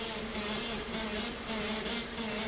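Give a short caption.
Automatic metal-plate marking machine running: a loud hiss that breaks off briefly many times, with a wavering hum underneath.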